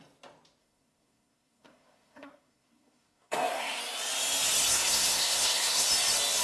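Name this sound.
miter saw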